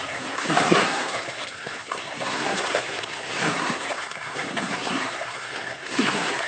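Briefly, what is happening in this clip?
Sea surf washing onto a sandy beach: a steady rushing noise that swells and eases.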